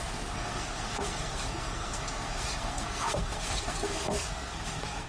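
Books being handled on wooden library shelves: a few soft, scattered knocks and scrapes, the two loudest about three and four seconds in, over a steady faint hum that drops away near the end.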